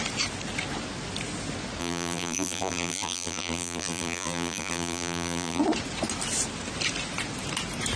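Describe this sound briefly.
Kitten eating dry kibble from a bowl, with crunching and short grumbling vocal sounds between mouthfuls a few times; these are the eating noises that the subtitles hear as angry words.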